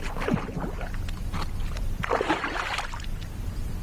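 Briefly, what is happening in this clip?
Water splashing and sloshing around a kayak in two short bouts.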